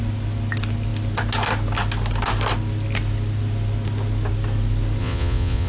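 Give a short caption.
A run of faint, sharp clicks and taps as felt-tip markers are handled and swapped at a pile of markers.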